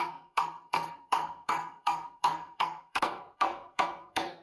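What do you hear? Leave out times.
A hammer striking a steel punch set against the cast-iron body of an old block plane clamped in a vise.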